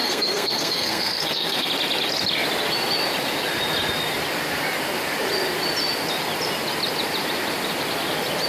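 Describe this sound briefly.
Songbirds singing in short, high phrases over steady outdoor background noise.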